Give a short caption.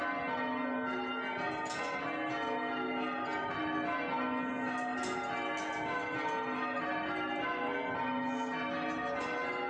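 A ring of six church bells rung full circle in English change ringing, the bells striking one after another in a steady, rapid, unbroken rhythm. Heard from the ringing chamber below the bells.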